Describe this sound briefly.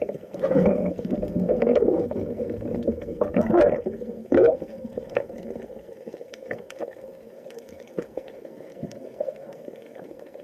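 Underwater sound picked up by a camera mounted on a speargun. Rubbing and knocking handling noise comes first.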